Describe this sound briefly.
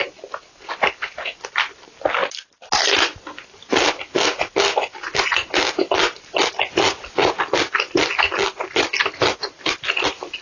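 Biting and chewing of Korean blood sausage (tong-sundae).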